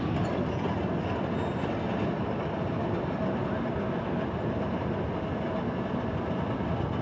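Union Pacific local freight train rolling on the rails, a steady rumble of wheels on track.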